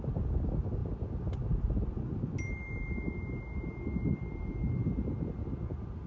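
Road and wind noise inside a 2020 Chevrolet Malibu's cabin at highway speed. A click comes about a second in. A little after two seconds in, a single high warning chime starts and rings on for about three seconds, fading, as the dashboard posts a 'Service Driver Assist System' alert: the driver-assist system is still faulted.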